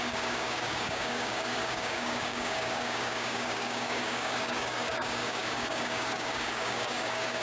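Steady, even hiss with a faint low hum underneath: the room's background noise, with no distinct event.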